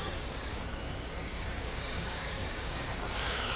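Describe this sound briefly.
High-pitched whine of 1/10-scale electric RC dirt oval race cars (Mudboss class) lapping the track, the motor pitch gliding up and down as they throttle through the corners.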